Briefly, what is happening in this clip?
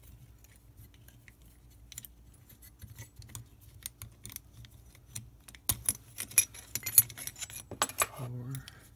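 Steel lever-lock parts of an antique Folger Adams detention lock clicking and clinking against each other and the lock case as they are handled. Scattered sharp ticks.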